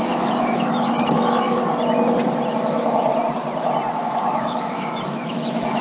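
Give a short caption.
Many short bird chirps at daybreak over a steady low hum.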